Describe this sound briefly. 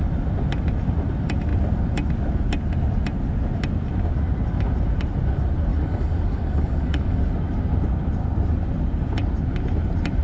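Car driving at speed: a steady low rumble of tyre and wind noise, with scattered faint clicks.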